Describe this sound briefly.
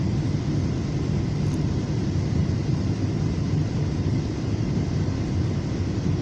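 Steady low rumble of a FrontRunner commuter train in motion, heard from inside a passenger coach.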